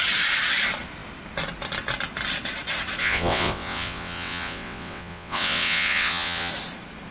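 Pages of a heavy hardcover art book being turned and smoothed by hand: faint paper rustling and rubbing, with one sharper page flap about three and a half seconds in.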